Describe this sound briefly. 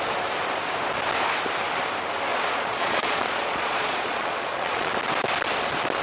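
Wind buffeting the microphone on an open ship's deck over the rush of the sea along the hull.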